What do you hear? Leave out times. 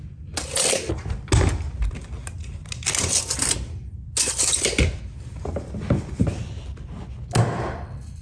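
An electric staple gun fastening a carpet stair runner.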